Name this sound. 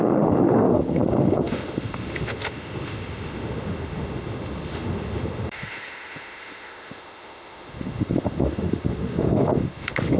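wind noise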